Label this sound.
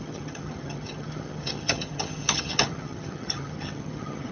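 hand handling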